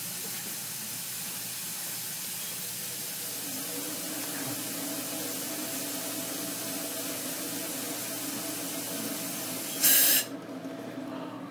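Dental equipment working in the patient's mouth with a steady high hiss, then a short, much louder burst of hiss about nine and a half seconds in, after which the hiss stops. A faint low hum runs beneath from about three and a half seconds in.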